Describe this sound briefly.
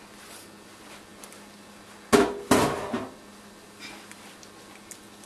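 Metal roasting pan and utensils clattering as the pan is handled.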